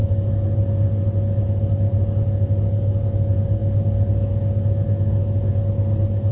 Empty Computer Room Ambience
Some ambience I recorded of a computer I frequently used at Teesside University, recorded with my Samsung Galaxy S21 phone and edited to loop with Audacity 2.4.2.